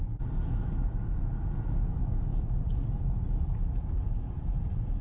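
Car driving slowly, heard from inside the cabin: a steady low rumble of engine and tyres, with a higher hiss setting in about half a second in.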